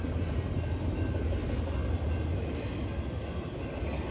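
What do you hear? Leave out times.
Double-stack intermodal container train rolling steadily past on its well cars: a continuous heavy rumble of steel wheels on rail.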